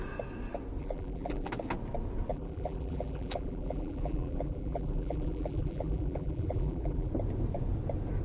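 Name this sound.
turn signal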